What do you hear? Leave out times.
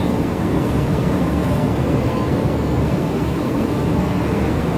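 Steady low drone of pump-station machinery running inside the pump house, with a faint steady hum tone over it.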